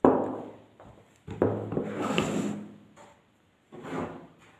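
Handling noises from a small plastic paint jar and paintbrush being picked up and opened: a sharp knock, another knock followed by about a second of rubbing, then a few light clicks near the end.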